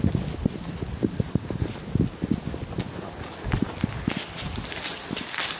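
Footsteps on a dirt trail covered in fallen leaves: irregular low thuds of walking, with occasional crunchy, crackling rustles.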